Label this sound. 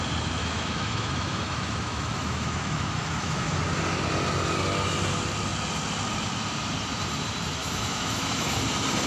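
train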